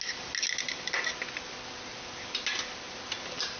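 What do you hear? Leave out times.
Hand tools clinking against the rocker arms and adjusters of an air-cooled Porsche flat-six while the valve clearance is set and the adjuster locknut tightened. Sharp metallic clicks come singly and in short clusters.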